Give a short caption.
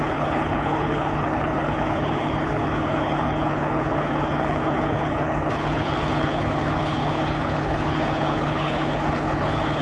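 Parked fire engines' diesel engines idling with a steady hum.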